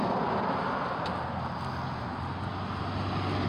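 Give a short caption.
Loud road traffic passing close by.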